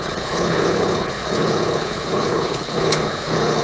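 Boeing 737 cockpit noise while taxiing: the engines at idle and the cockpit airflow make a steady hum with a regular pulsing, a little under two pulses a second. A single short click sounds about three seconds in.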